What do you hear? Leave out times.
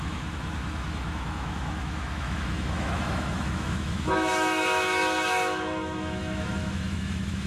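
CSX GE ES44AH diesel locomotive approaching with its low engine rumble under four blasts of its air horn: two long, one short, one long, the grade-crossing warning signal.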